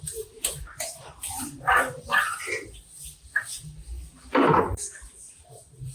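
A dog barking a few times, the loudest bark about four and a half seconds in.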